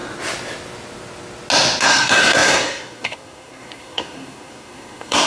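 Hammer tapping a tool held against the lock washer on a Land Cruiser's front wheel-bearing lock nut, bending its tab over onto a flat of the nut. Metal-on-metal blows ring briefly: a cluster of about four blows about one and a half seconds in, a couple of lighter taps, then a quicker run of blows near the end.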